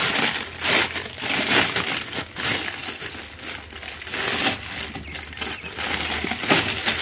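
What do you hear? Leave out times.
Thin clear plastic wrapping crinkling and rustling irregularly as hands unwrap and handle plastic masks sealed inside it.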